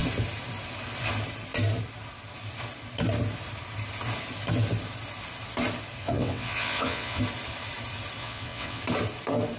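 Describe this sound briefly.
Metal spatula scraping and clanking against a metal wok while seafood, chicken and greens are stir-fried, over a steady sizzle.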